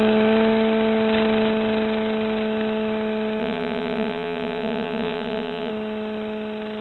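Small electric RC airplane's motor and propeller running steadily in a climb, a constant-pitch hum with a few clear overtones that slowly gets quieter.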